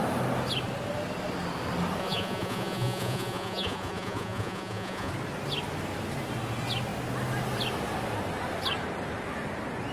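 A bird repeats a short, high, falling chirp about once a second, over a steady urban background of distant traffic noise and a low engine hum.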